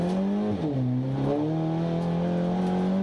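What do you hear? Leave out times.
Seat Leon Cup race car's turbocharged 2.0-litre four-cylinder engine heard from inside the cabin under hard driving. The revs climb steadily and drop sharply at each gear change, and dip lower a few times as the car brakes and downshifts for corners before pulling away again.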